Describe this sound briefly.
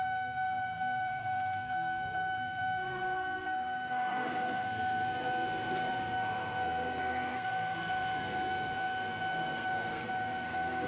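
Level crossing warning bell ringing in a steady, rapidly repeating pulse while a KRL Commuter Line electric train rumbles past.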